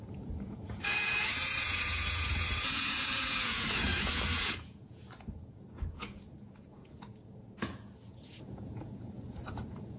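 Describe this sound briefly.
A screw being spun out of a Homelite Super 2 chainsaw's plastic housing by a driver tool.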